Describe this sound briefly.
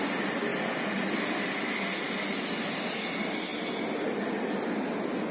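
Steady, loud industrial din of a railway coach factory shop floor.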